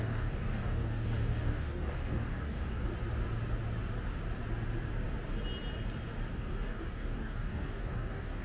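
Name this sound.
traffic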